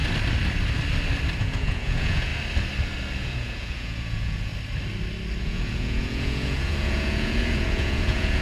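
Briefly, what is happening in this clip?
BMW R1200 GS Adventure's flat-twin engine running on the move.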